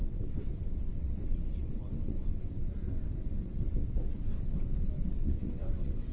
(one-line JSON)
{"title": "Fengyuan Dist., Taichung City, Taiwan - Train compartment", "date": "2016-09-06 18:34:00", "description": "Train compartment, Messages broadcast vehicle interior", "latitude": "24.25", "longitude": "120.72", "altitude": "223", "timezone": "Asia/Taipei"}